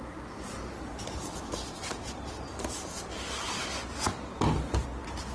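Hands handling a cardboard Blu-ray slipbox, faint rubbing and sliding of card as the inner case is drawn out. Two sharp taps come a little after three and a half seconds in, the second the louder.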